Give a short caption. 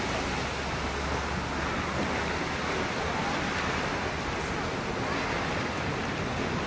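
Ocean surf breaking and washing onto a sandy beach.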